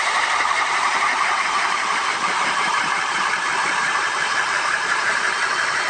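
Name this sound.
ice auger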